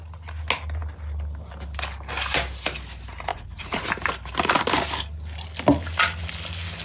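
Packaging being handled and opened: a small cardboard box and the wrapper round a drone battery crinkling and tearing, with a few sharp clicks and taps scattered through it, over a steady low hum.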